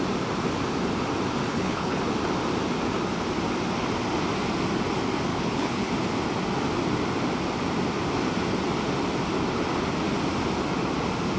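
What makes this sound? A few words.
waterfall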